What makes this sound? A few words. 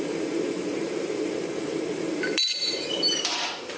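forge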